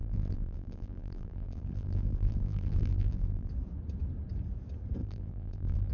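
Steady low rumble inside a moving car's cabin: engine and tyre noise while driving slowly along a city street.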